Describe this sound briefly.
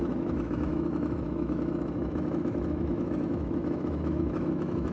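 An engine running steadily, an even drone with no breaks or changes in speed.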